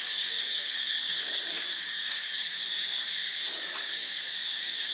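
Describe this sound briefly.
Insect chorus: a steady, unbroken high-pitched drone.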